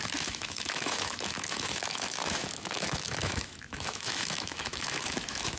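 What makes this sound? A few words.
snack wrapper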